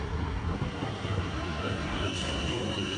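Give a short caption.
South Western Railway electric train pulling out of the station.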